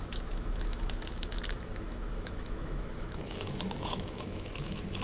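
Close-up eating sounds: crisp crunching bites and chewing of breaded fried food, mixed with crackling of paper food packaging, thickest from about three seconds in.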